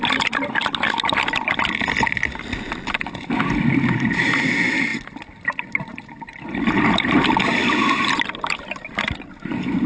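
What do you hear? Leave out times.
Underwater breathing through a scuba regulator.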